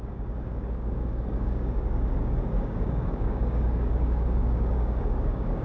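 Low, steady machine hum and rumble, fading in gradually and growing louder: a laboratory ambience background.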